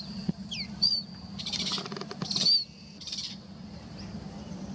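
Birds calling: a string of short, high chirps and down-slurred whistled notes, with a few harsh, scratchy bursts in the middle, over a steady low hum.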